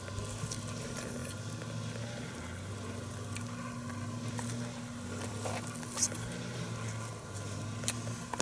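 Light rustling and a few soft sharp ticks in grass close to the microphone, over a steady low hum.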